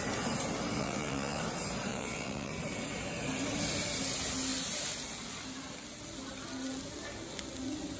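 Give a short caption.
Handheld butane blowtorch on a gas canister, its flame rushing with a steady hiss as it sears a slab of meat on a tabletop grill.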